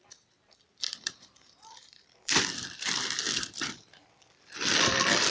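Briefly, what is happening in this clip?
Clear plastic zip-lock bag being pulled open and handled: a few small clicks.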